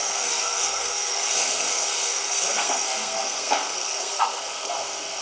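CNC oxy-fuel cutting torch burning through thick steel plate with a steady hiss, over a low steady hum. Two short clacks come a little past the middle.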